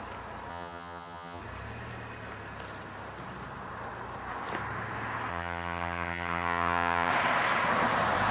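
Cars driving past close by: engine and tyre noise over a low steady hum, swelling louder over the last few seconds.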